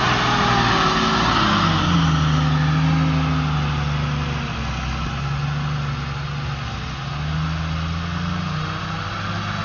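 Loaded dump truck's diesel engine pulling it over rough dirt ground, its note dipping and rising with the throttle. Loudest early as it passes close, then growing quieter as it drives away.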